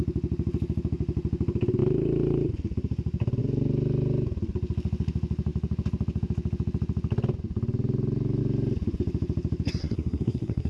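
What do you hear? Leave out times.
Yamaha Grizzly 700 ATV's single-cylinder four-stroke engine running at low revs as it crawls up a rocky stream bed, the revs rising and falling now and then. Water splashes around the wheels, with a few sharp knocks from the machine on the rocks.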